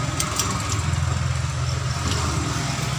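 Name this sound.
vehicle engine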